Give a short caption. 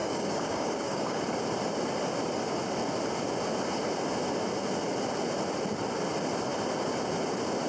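Rushing river water: a loud, steady rush that does not change.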